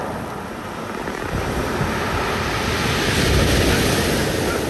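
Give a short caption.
Sea waves breaking against rocks and washing over a pebble beach.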